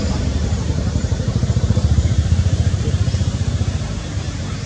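A small engine idling off to one side: a low rumble with a fast, regular pulse. Faint high chirps sound above it.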